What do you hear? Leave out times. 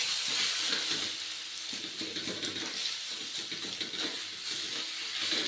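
Maggi instant noodles stir-frying in a stainless steel wok: a steady sizzle, with a spatula scraping and tapping against the metal over and over as the noodles are tossed.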